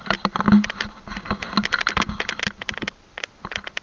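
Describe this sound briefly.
Handling noise on the camera.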